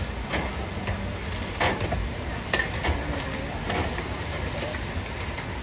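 Food-stall cooking clatter: scattered sharp clicks and clinks of utensils over a steady background hum of market noise, with faint voices.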